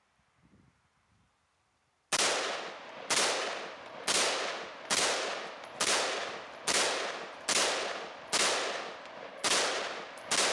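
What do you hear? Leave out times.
10.5-inch AR-15 pistol firing 62-grain green-tip 5.56 in steady semi-automatic fire.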